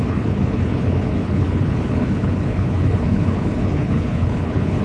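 Steady low hum with a faint hiss, with no distinct events: room tone.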